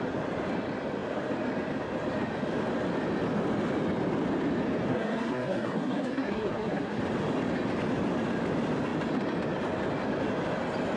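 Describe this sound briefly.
Freight train horn sounding three blasts, the last one long, as the train approaches.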